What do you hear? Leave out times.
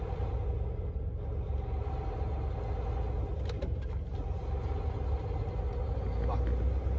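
Inside a semi-truck cab while driving: the diesel engine and road rumble drone steadily and low.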